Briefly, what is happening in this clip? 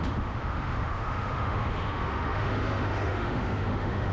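Wind rushing over the microphone during a road bike ride, with motor traffic alongside.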